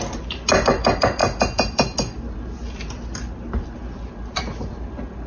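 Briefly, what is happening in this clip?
A utensil stirring egg into a thick sauce in a glass bowl, clicking against the glass. One sharp knock comes early.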